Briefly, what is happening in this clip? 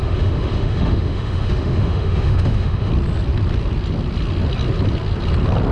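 Ride noise of a bicycle rolling along tarmac on road tyres: a steady low rumble of wind on the microphone and tyres on the road surface.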